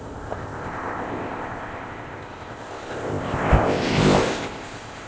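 Ocean waves washing, a rushing noise that swells up about three and a half seconds in and then falls back.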